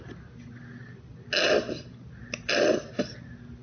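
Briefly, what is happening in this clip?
A boy making loud, harsh throat noises in several separate bursts.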